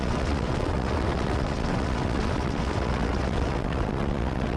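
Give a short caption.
A drone's electric motors and propellers whining in flight, heard from the onboard camera with wind rushing over its microphone.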